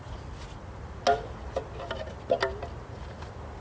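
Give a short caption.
A few scattered light knocks and clicks over a quiet background.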